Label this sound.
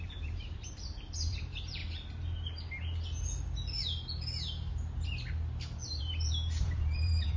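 birds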